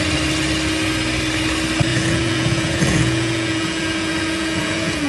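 Electric hand mixer whisking egg whites in a glass bowl, its motor running at a steady pitch. Near the end it is switched off and winds down, the pitch falling away.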